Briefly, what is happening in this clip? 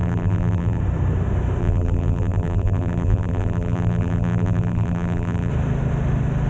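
BMW F900XR motorcycle's parallel-twin engine running while riding.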